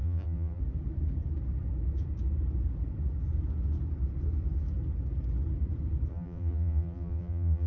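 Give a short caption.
Öresundståg electric train running at speed, heard from inside the carriage: a steady low rumble of wheels on rail.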